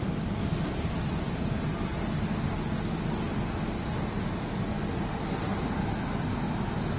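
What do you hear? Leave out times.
A train running on the line past the station platform: a steady rumble.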